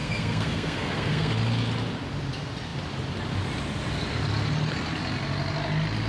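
Steady outdoor street noise with a low, engine-like hum that swells and fades, like passing traffic.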